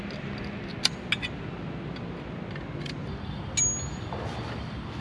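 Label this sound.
tent pole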